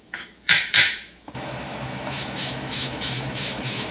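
Cooking oil spray spritzed onto a cast-iron griddle pan in about seven quick short hisses, evenly spaced, after a few sharp knocks in the first second and a half.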